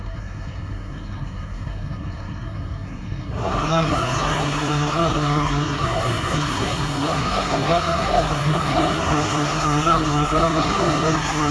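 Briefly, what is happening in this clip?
Chainsaw cutting through a tree trunk, its engine pitch wavering up and down under load.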